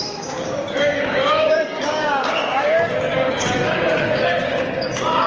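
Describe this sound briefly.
Basketball bouncing on a hardwood gym court amid sneakers and voices calling out during play.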